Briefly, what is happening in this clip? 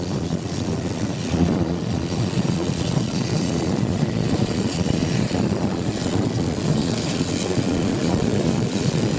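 Passenger train hauled by steam locomotive 01 1066 running at speed, heard riding aboard: a steady rolling and rushing noise with wind buffeting the microphone.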